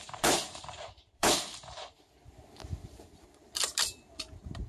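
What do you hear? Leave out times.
Semi-automatic rifle firing a stage: three shots, a pause.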